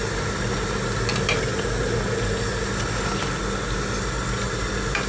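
Steady, faint sizzle of yeast donuts frying in hot oil, with two light clicks, about a second in and near the end.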